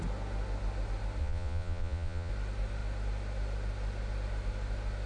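A steady low electrical hum with a faint hiss: background room tone of the recording setup, with no other sound.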